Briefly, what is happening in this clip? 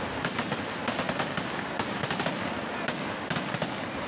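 Vedikettu fireworks.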